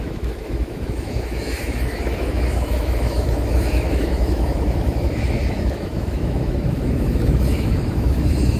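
Diesel freight locomotive approaching from a distance: a low engine rumble that grows steadily louder.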